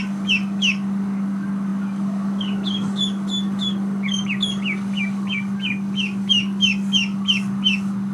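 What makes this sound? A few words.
duckling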